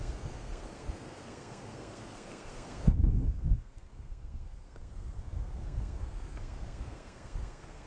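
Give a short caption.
Wind buffeting the microphone outdoors: an uneven low rumble in gusts over a steady hiss.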